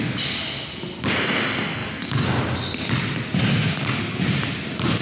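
A basketball being dribbled on a gym floor, irregular echoing bounces as the ball handler works against a defender, with short high sneaker squeaks on the floor.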